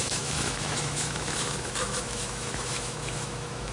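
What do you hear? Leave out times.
Paper cups handled by a baby: irregular light taps, knocks and scrapes of the thin paper as the cups are squeezed, rubbed and bumped together, over a faint steady hum.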